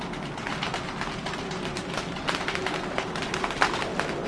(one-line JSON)
{"title": "workum, het zool: marina, berth h - the city, the country & me: rainy morning", "date": "2015-06-23 10:13:00", "description": "rainy morning aboard\nthe city, the country & me: june 23, 2015", "latitude": "52.97", "longitude": "5.42", "altitude": "1", "timezone": "Europe/Amsterdam"}